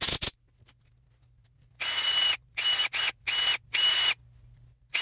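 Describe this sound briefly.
Cordless drill spinning a flap-wheel sander in about a dozen short bursts, cleaning carbon off snowmobile power-valve parts, with a steady high whine in each burst.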